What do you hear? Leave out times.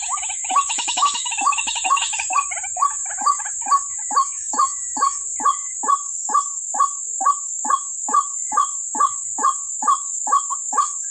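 White-breasted waterhen calls.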